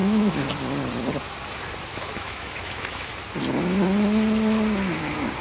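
Domestic cat giving two long, low yowling growls, each rising and then falling in pitch, the second starting a little past the middle: the possessive warning of a cat guarding its caught bird.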